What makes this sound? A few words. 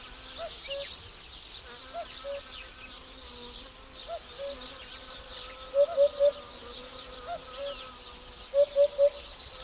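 insect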